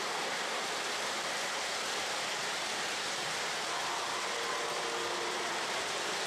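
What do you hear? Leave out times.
O-gauge model trains running on three-rail track.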